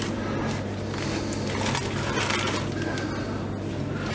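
Soft, irregular rustling and crinkling as thin sheets of yufka dough are torn into pieces and handled, with a few light crackles.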